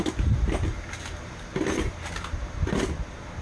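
Plastic Beyblade spinning tops being set down one after another into a clear plastic stadium: a handful of separate clacks and knocks over low handling rumble.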